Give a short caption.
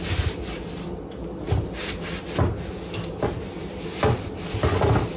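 A hand rubbing and smearing baking soda and water paste over the inside of an oven, a soft scraping against the oven floor and walls, broken by a dozen or so short sharp knocks and taps.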